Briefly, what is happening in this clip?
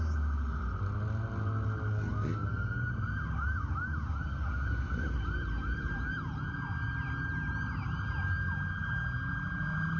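Emergency-vehicle sirens sounding, several overlapping sweeps at once over a low engine rumble.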